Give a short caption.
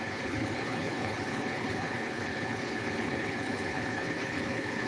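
Milling machine running steadily.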